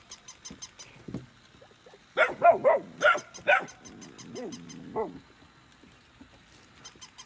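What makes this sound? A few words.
puppy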